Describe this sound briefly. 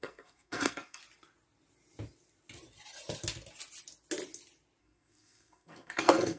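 Hands handling plastic electrical parts and power cords on a workbench: scattered light clicks and knocks.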